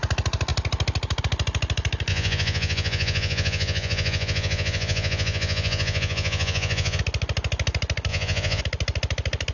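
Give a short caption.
Single-cylinder stationary diesel engine with a large flywheel running steadily under load, chugging with a fast, even beat as it drives an irrigation water pump.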